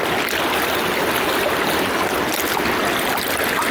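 River water running over shallows: a steady rush with scattered faint ticks.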